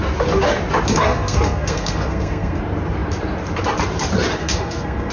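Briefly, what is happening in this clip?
Labrador retriever puppy whimpering as it jumps for a ruler held over its head.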